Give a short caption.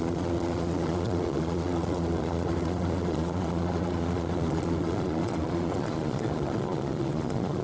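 Truck being driven along a gravel road: a steady engine hum under the rumble of tyres on gravel, with occasional light clicks and rattles.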